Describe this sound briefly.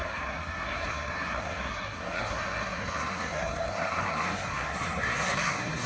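Jet engines of a Ryanair Boeing 737 running as it rolls along the runway: a steady rushing noise with a faint whine that grows louder.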